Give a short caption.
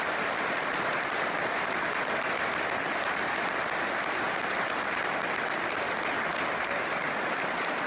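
A full football-stadium crowd clapping steadily in a dense, unbroken wash of applause: a minute's applause in tribute.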